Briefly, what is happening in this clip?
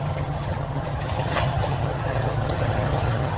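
Steady low rumble with scattered light clicks and taps throughout.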